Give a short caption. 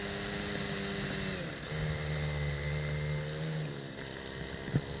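Racing kart engine heard from on board while lapping, its revs dipping and climbing again several times as it slows and accelerates.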